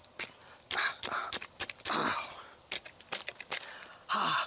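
A steady high insect trill, with a series of light clicks and knocks from a rifle being handled and two brief rustles.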